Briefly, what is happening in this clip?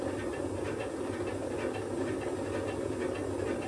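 Dyson washing machine on a spin.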